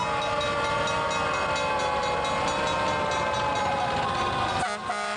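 Fire engine air horns blaring, several tones held together in one long blast that slowly sags in pitch, then breaks off with a short stutter near the end.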